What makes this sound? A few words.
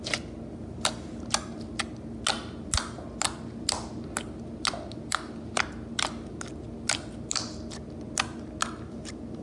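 slime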